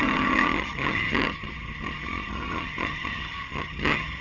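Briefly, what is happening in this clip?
KTM motocross bike's engine running and revving as it is ridden over a rough dirt track, with rattles and knocks from the bike and camera over the bumps.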